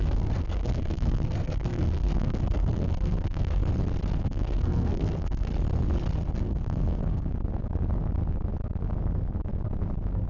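Many overlapping layers of scrapyard machinery: a diesel loader and hydraulic gear working while a car body is crushed, blended into one dense, loud rumble shot through with clanks and knocks. The higher clatter thins out about seven and a half seconds in.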